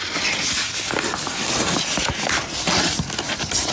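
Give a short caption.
A large folded paper map being unfolded and spread flat: paper rustling.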